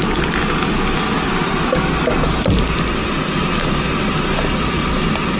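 Plastic bag crinkling as a slab of raw meat is squeezed out of it into a stainless steel Instant Pot inner pot, with three short knocks about one and a half to two and a half seconds in as the meat lands against the steel, over steady room noise.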